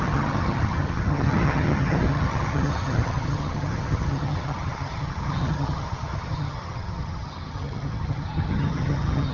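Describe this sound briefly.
Urban street ambience with a steady low rumble of wind on the microphone.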